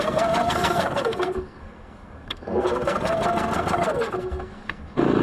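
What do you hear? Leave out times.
Two pulls on a portable generator's recoil starter cord: each time the engine whirs up and back down without catching.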